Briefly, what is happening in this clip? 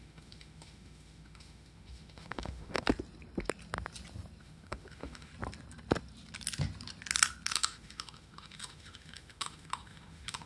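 Shiba Inu chewing jerky treats.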